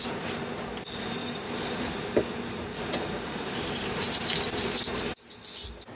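Scissors cutting thin plastic lamination film, faint: a few soft snips, then a longer stretch of film rustling about three and a half to four and a half seconds in.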